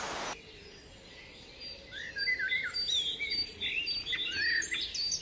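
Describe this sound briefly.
Forest birds chirping.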